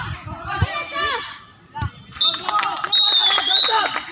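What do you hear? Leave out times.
Children and onlookers shouting and calling out during a youth football match, with occasional thuds of the ball being kicked.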